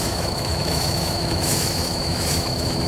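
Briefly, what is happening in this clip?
Footsteps and clothing rustle of hunters walking through field grass, over a steady high-pitched whine.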